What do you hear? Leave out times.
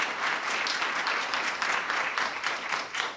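Audience applauding.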